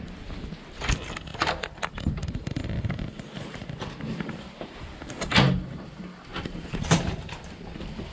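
A series of irregular knocks and clatters, the loudest two about five and a half and six and a half seconds in, over a steady low rumble.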